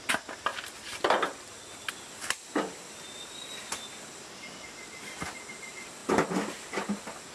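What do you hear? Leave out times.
Irregular knocks and strikes of hand-tool work on wood, a few of them loud, spaced unevenly through the stretch.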